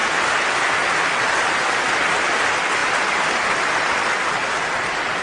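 A large concert-hall audience applauding steadily, the applause starting to die away near the end.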